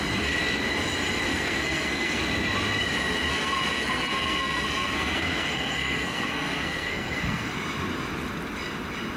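Merseyrail electric multiple-unit train running at a station platform: low rumble with a steady high-pitched whine of several tones that fades out about seven and a half seconds in.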